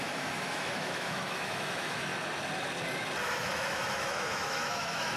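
Radio-controlled model Saurer dump truck running with a steady engine-like drone, over the background chatter of a busy hall.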